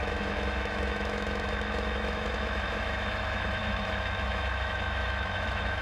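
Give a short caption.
Ural Classic sidecar motorcycle's air-cooled boxer twin, heard while riding.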